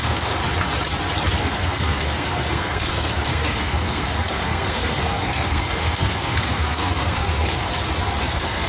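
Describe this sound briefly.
Beaten egg sizzling and crackling as it fries in hot oil in a frying pan, over a steady low hum.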